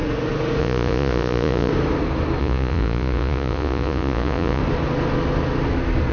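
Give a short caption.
Yamaha MT-07's parallel-twin engine running at a steady cruise, its pitch drifting slowly up and down with small throttle changes, under steady wind noise.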